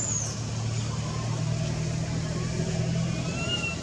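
A vehicle engine running steadily nearby, a low even hum, with a short high chirp right at the start.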